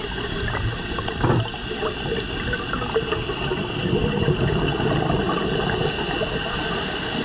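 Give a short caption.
Scuba diver breathing through a regulator underwater.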